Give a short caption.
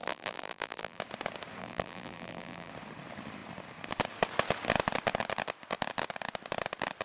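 High Yield fountain firework burning: a rushing hiss of spraying sparks over dense, rapid crackling all through.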